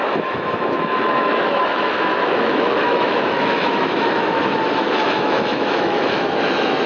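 Jet engines of a twin-engine Boeing 777 airliner at climb power, climbing out just after takeoff: a loud, steady roar with a whine that slowly falls in pitch as the plane passes.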